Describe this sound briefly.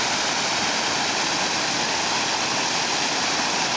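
Water falling over an icicle-covered stone weir into a stream.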